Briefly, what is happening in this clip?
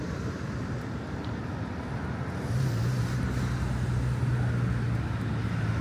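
Street traffic.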